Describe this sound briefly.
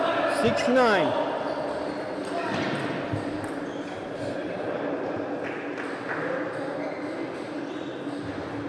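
A table tennis rally in a hall.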